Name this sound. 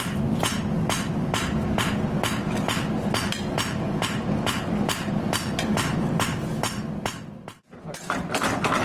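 forging hammer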